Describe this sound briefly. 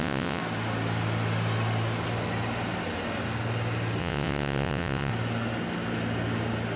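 Ice resurfacing machine running with a steady low hum.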